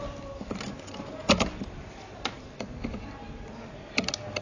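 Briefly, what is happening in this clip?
Scattered small clicks and taps of a soldering iron and wires being worked against the metal terminals of an old fan's push-button switch.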